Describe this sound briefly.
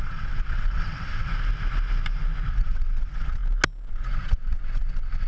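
Downhill mountain bike ridden fast over a rocky dirt trail: steady wind buffeting the microphone, mixed with tyre rumble and the bike rattling over stones.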